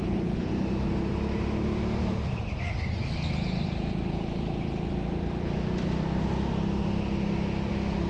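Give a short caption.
Racing go-kart engine running steadily under throttle, heard onboard, its pitch rising and dipping a little through the laps, with stretches of higher hiss mixed in.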